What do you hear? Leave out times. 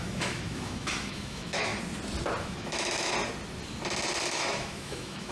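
Rear liftgate of a third-generation Toyota 4Runner being unlatched and raised on its worn support struts.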